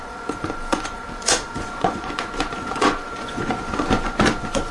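Hands opening and handling a cardboard box: scattered light taps and rustles of cardboard, with two sharper clacks about a second and a half and three seconds in.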